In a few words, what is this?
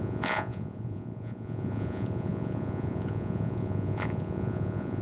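fork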